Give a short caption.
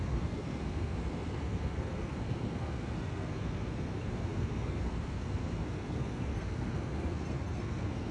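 Waterfall, a steady, unbroken rush of falling water.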